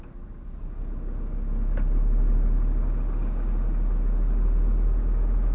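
Truck engine and road noise heard inside the cab: a steady low rumble that swells about one and a half seconds in as the truck pulls through the turn, with a single click at about the same moment.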